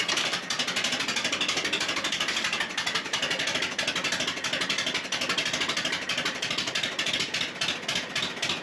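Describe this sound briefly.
1936 Allis-Chalmers UC tractor's four-cylinder engine running just after a hand-crank cold start, with a heavy exhaust leak.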